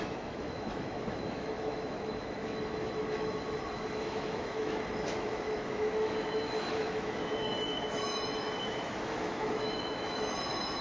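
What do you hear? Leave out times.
Steel wheels of a Toei Oedo Line 12-600 series subway train rolling slowly on curved track.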